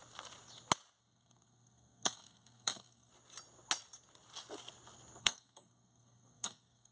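Machete chopping into brush and wood at ground level: about nine sharp, irregularly spaced blows, with rustling of dry brush before the first.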